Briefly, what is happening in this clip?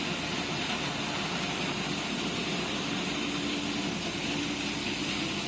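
Machinery of a PET bottle washing and recycling line running.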